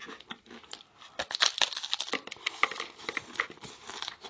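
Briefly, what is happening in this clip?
Close-miked eating sounds: a person chewing and crunching food in irregular, rapid bites and crackles.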